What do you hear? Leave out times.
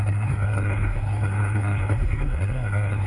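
Rotax 503 two-stroke twin engine of an ultralight running steadily at low power, driving a three-blade composite propeller.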